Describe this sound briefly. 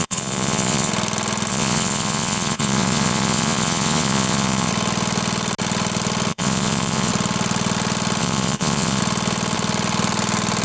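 Tecumseh 8 hp single-cylinder four-stroke engine running steadily, just after reassembly and startup, with two brief breaks in the sound.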